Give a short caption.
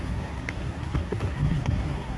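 Steady rain falling on the water, a dense patter of many small drop hits.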